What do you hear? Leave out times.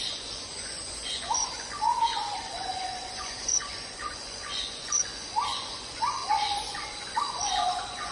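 Birds calling over a steady drone of insects.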